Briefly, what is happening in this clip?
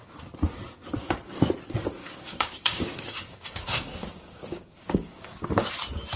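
A dog moving about and rummaging: irregular short rustles and clicks.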